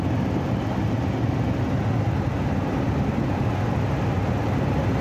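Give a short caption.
Helicopter in flight heard from inside its cabin: steady, loud engine and rotor noise.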